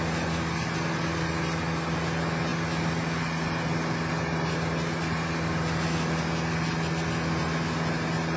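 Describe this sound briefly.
Cessna 172's single piston engine and propeller droning steadily in flight, heard from inside the cabin, with a rush of air noise under it.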